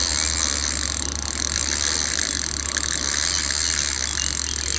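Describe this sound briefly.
Fishing reel working while a hooked carp is played on a hard-bent rod.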